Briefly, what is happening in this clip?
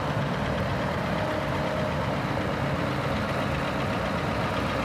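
Scania R560 truck's V8 diesel engine running, mostly at a steady idle.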